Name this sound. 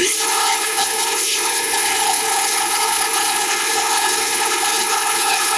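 rotary tool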